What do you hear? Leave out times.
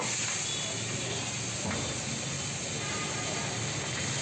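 Chilli chicken and peppers sizzling in a hot steel wok over a gas burner: a steady hiss.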